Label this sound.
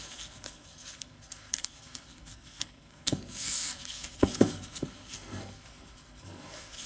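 paper towel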